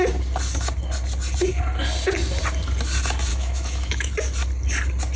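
Baby macaque giving four short, high squeaks spread over a few seconds, over faint wet clicks of lapping and smacking while drinking milk from a bowl.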